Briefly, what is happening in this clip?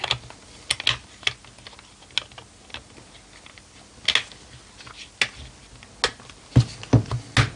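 Plastic clicks and knocks from AA batteries being pushed into the handle of an HTi HT-02D handheld thermal camera and its plastic battery cover being slid on and snapped shut. Scattered sharp clicks.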